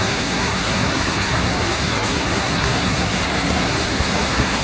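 Large waterfall rushing steadily: a constant, even wash of falling water.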